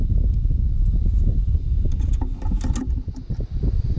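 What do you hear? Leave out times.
Wind buffeting the microphone in a low, uneven rumble. Over it come scattered small clicks and taps from a screwdriver and wire terminals being worked at a terminal block.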